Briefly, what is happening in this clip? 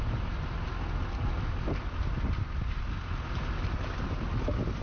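A vehicle running with a steady low rumble, with wind noise on the microphone.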